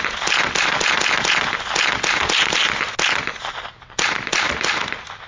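.22 rifle fired rapidly: a fast string of sharp shots, pausing briefly about three and a half seconds in, then a few more.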